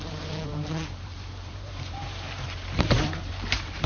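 A flying insect buzzes close to the microphone for about a second, over a steady low hum. Leaves and twigs then rustle and crackle loudly about three seconds in and again at the end as someone pushes through dense undergrowth.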